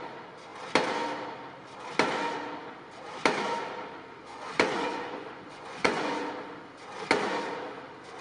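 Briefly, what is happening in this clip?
Pile hammer on a rail-mounted rig driving a steel double-T (H) beam into the ground.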